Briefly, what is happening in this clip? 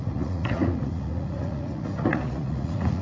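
Hidromek 310 crawler excavator's diesel engine running steadily while the bucket scoops and drops soil and rocks.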